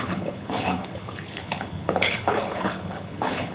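Metal ladle stirring moong dal soup in an aluminium kadai, with irregular scrapes and light clinks of the ladle against the pan and the soft slosh of the liquid.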